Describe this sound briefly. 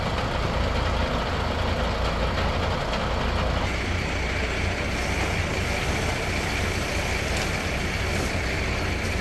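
Large diesel engine of a heavy vehicle idling, a steady low rumble.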